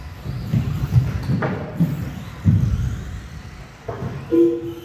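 Electric RC short-course trucks racing on an indoor carpet track, with irregular thuds and knocks as the trucks land and strike the wooden track borders. A short steady tone sounds near the end.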